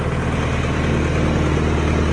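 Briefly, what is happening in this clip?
Bobcat T595 compact track loader with the key on: a sharp click and a short beep.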